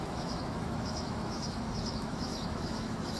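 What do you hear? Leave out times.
Steady low hum of a running motor.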